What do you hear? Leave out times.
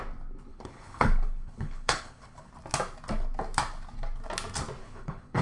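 Cardboard hockey-card boxes being opened and handled on a glass counter: many light knocks, taps and clicks as lids and inner boxes are lifted out and set down.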